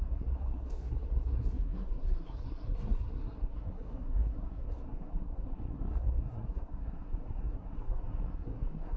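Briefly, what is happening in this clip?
Low road and engine rumble inside a moving vehicle in city traffic.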